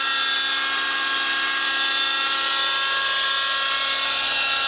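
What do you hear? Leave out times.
Thunder Tiger Raptor 50 radio-controlled helicopter's small glow-fuel two-stroke engine and rotor running steadily in flight, a high buzzing tone whose pitch wavers slightly as it hovers and manoeuvres.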